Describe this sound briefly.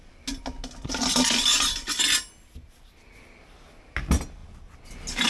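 Small metal tableware and brass pieces clinking and rattling against each other as they are rummaged through and handled. Two jangling spells.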